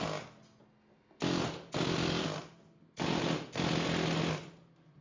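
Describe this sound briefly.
Kobalt pneumatic air hammer with a chisel bit hammering at the steel rivets of a school bus's interior side panels to cut them out.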